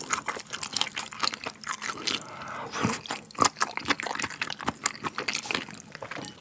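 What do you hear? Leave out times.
Close-miked chewing and crunching of crisp-fried pork intestines (dorae-chang), an irregular run of crackly crunches.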